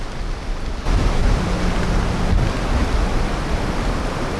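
Steady rushing noise with occasional low rumbles, stepping up abruptly louder about half a second in.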